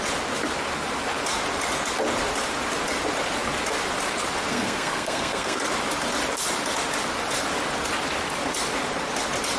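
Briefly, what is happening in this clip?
Steady rain falling in a storm, with many sharp, close drop hits on a hard surface landing at irregular moments.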